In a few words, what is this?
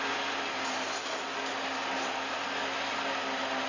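blender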